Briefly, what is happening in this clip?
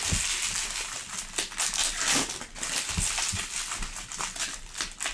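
Foil trading-card pack wrappers crinkling and cards being handled, an irregular run of rustles and small clicks.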